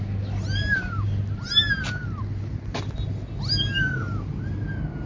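Young kittens mewing: several high-pitched calls, each rising and then falling, the loudest about one and a half seconds in. A single sharp click comes near the middle, over a steady low hum.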